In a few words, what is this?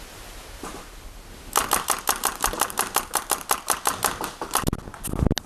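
paintball gun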